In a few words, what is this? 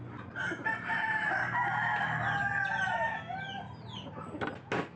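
rooster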